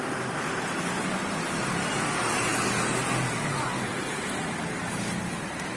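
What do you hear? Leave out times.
Steady road traffic noise, an even rumble and hiss of passing vehicles.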